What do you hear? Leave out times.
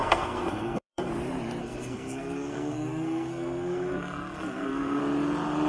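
A rally car's engine revving hard on a gravel stage, heard from a distance, its pitch rising in repeated climbs that drop back at each gear change.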